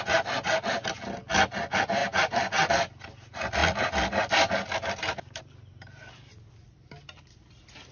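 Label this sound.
rasping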